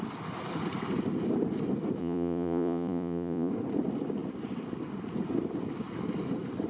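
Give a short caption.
Wind blowing across the microphone in uneven gusts, with the wash of choppy sea water beneath it.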